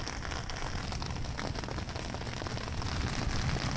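Handling noise on a handheld phone's microphone: scattered crackles and ticks over a low steady rumble.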